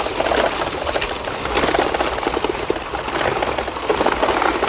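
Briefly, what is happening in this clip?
Bicycle mechanism making a dense, rapid clicking and rattling.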